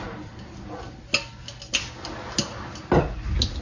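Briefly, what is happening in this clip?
Kitchen containers being moved and set down on a counter: a run of sharp knocks and clinks.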